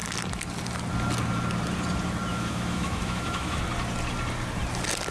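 An engine running steadily with a low hum, while a faint high steady tone comes and goes. Short clusters of clicks come near the start and again about four and a half seconds in.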